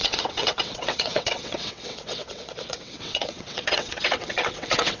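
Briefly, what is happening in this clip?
Hand wrench working square-head bolts tight on a safe's caster mounts: irregular metallic clicks and clinks of the steel wrench against the bolt heads and caster brackets.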